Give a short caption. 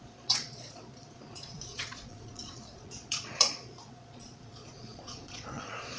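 Close-miked chewing and mouth sounds of a person eating rice and sausage, with a few short, sharp clicks and smacks scattered through, over a faint steady hum.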